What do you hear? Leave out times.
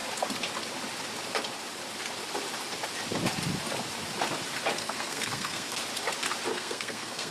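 Heavy rain mixed with hail pouring down on pavement and plants, a dense hiss full of sharp ticks from hailstones striking.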